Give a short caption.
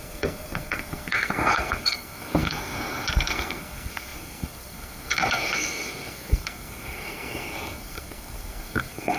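Small metal clicks, taps and scrapes from a 1911 pistol frame being worked with a steel punch as its mainspring housing is taken out. The clicks come singly and irregularly.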